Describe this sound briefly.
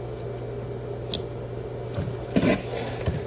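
Cables and plastic connectors being handled: a few sharp clicks and a short rustle.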